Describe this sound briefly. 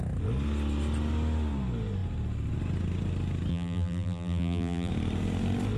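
Motorcycle engine running while riding, its pitch rising and falling as it accelerates and shifts gears.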